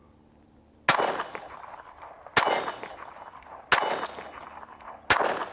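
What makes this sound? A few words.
pistol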